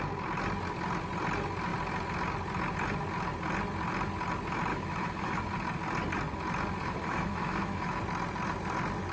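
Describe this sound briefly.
Allis-Chalmers 185 tractor's diesel engine running steadily, with a steady high whine over it, while the Woods 340 front loader's bucket is raised and tilted.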